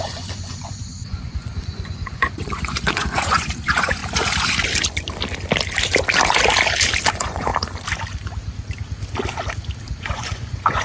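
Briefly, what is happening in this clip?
Water sloshing and splashing in three short bouts, with scattered small clicks and knocks between them.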